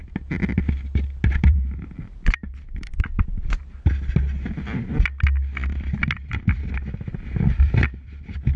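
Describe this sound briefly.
A person squeezing through a low, partly flooded mine entrance: repeated scraping and knocking against rock, with heavy rumbling handling noise on the camera.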